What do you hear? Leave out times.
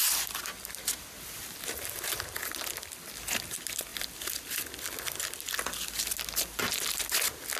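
Thick slime mixed with clay and glitter being kneaded, stretched and pressed by hand, giving irregular sticky crackles and pops.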